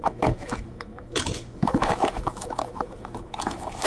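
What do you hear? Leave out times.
Hockey card pack wrappers being torn open and cards handled.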